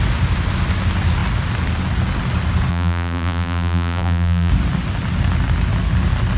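Steady rain falling, with a few scattered drop ticks, over a constant low rumble.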